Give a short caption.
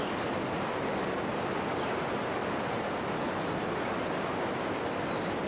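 Steady outdoor rushing noise of wind in the trees.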